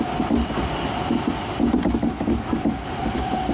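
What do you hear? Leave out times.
Kintetsu electric train running at speed, heard from inside the carriage: a steady rumble with wheels clicking and clattering over the rails.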